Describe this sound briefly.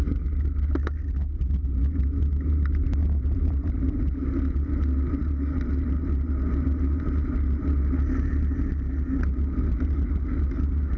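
Wind buffeting the microphone of a bicycle-mounted camera on a fast road descent: a steady, loud low rumble with rushing road noise.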